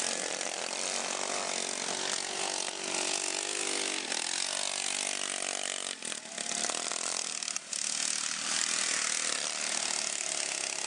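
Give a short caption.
Racing riding lawn mowers' small engines running hard, their pitch rising and falling again and again as they rev up and ease off around the dirt track.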